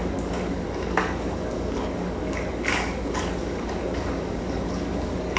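A dog snapping at goldfish in water: four or five brief, faint wet splashes and snaps, spaced a second or two apart, over near-quiet room tone.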